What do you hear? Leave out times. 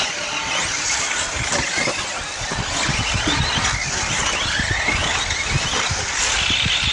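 Radio-controlled race cars on a dirt track: high-pitched motor whines that rise and fall again and again as the cars accelerate, brake and pass.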